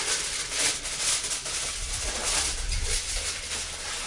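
Aluminium foil crinkling and rustling in irregular bursts as a sheet is pulled from the roll and folded over a baking pan.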